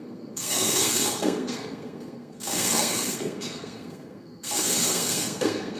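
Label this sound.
metal chute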